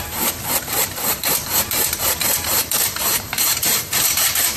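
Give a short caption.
Flour being sifted through a mesh sieve over the pan.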